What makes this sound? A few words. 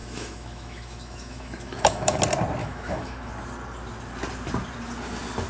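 clicks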